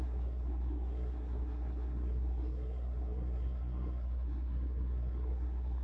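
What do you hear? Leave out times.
Outboard motor on a Crestliner 1650 Fish Hawk aluminium fishing boat running under power during a speed test.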